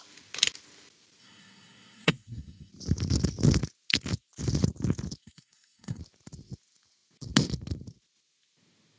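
Microphone handling noise: a sharp click about two seconds in, then bursts of rubbing and bumping against the mic, as a headset is fitted and adjusted, with a last burst near the end.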